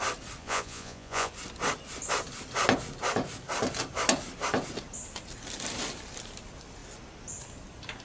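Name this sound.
bellows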